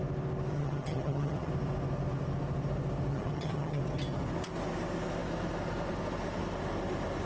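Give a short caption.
1979 Bantam 366C excavator's diesel engine idling steadily.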